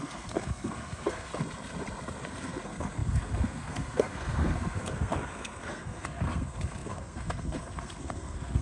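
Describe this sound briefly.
Splashing and sloshing of shallow river water as children wade through it, with distant voices.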